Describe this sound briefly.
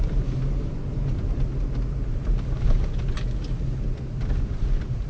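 Vehicle heard from inside the cab while driving slowly down a rough dirt track: a steady low engine and road rumble, with a few sharp clicks and rattles from the cab.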